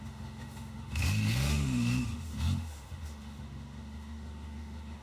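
Suzuki off-road 4x4's engine running steadily, with one brief rev that rises and falls about a second in.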